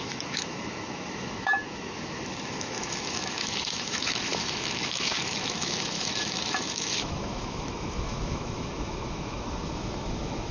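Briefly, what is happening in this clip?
A utensil beating whitebait and egg together in a plastic container.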